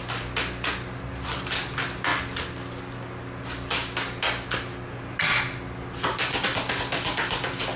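A deck of oracle cards shuffled by hand: a run of quick card clicks and flicks, with one louder knock about five seconds in and a dense patter of clicks near the end.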